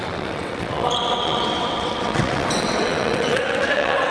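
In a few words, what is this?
futsal match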